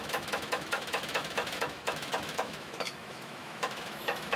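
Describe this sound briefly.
Cleaver chopping roast pork belly on a thick round wooden chopping block.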